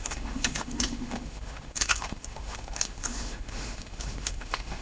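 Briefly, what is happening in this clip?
Close-miked eating of pork: wet chewing and smacking with many small clicks and crunches, the food handled with bare fingers. A steady low hum runs underneath.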